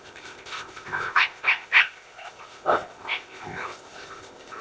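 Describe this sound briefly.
Dogs barking and yipping in short, sharp bursts as they play-fight.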